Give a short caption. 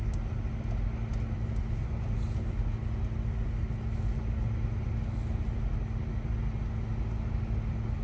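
Steady road and engine rumble heard from inside a Subaru driving at low speed along a slushy, snow-covered street.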